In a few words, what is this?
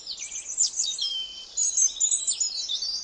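songbird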